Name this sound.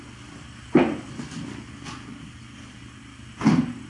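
cat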